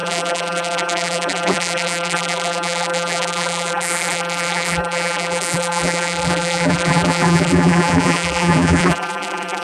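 Steady whir of a fan, with a few faint clicks. From about six and a half seconds in comes a louder stretch of low rumbling bumps that cuts off suddenly just before the end.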